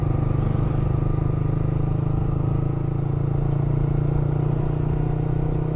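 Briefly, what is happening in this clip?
Yamaha R15's single-cylinder four-stroke engine running steadily at cruising speed, heard from the rider's seat.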